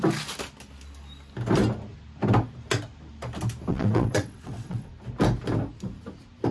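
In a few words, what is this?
handling noise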